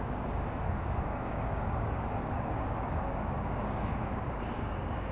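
Steady vehicle or traffic noise: a constant rumble and hiss with no distinct events.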